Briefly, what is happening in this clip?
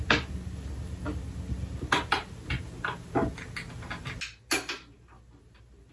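Irregular light clicks and knocks of small hardware and a metal frame being handled while a flat-pack metal-framed shoe rack is assembled, a hand tool working screws into its wooden shelf board.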